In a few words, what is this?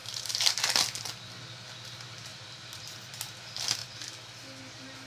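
foil wrapper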